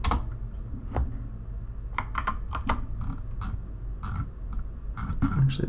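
Computer keyboard keys clicking in irregular short runs of typing.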